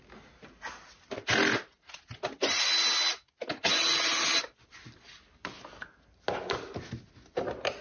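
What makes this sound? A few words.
power tool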